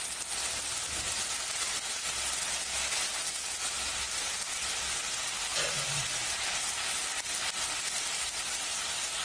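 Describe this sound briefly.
Ginger, garlic and green chilli paste sizzling steadily in hot oil in a steel kadhai, frying in the oil.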